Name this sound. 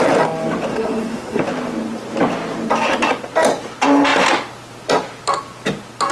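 embroidery machine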